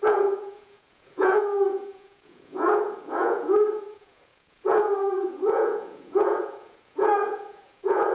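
Dog barking repeatedly, a couple of barks a second, in bunches with short pauses between them.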